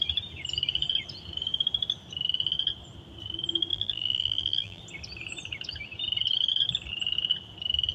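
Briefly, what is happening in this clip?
Spring peepers calling.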